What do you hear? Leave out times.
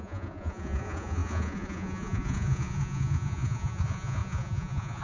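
Heavy diesel engine of a bulldozer at work, the engine note swelling and easing several times as it takes load.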